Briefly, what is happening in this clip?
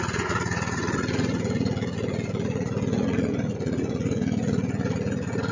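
Small motorboat's engine running steadily while the boat is underway.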